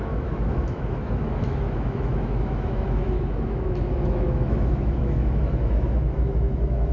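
Inside a C951 Downtown Line metro train car while it runs: a steady low rumble of the wheels and running gear, with a faint motor whine.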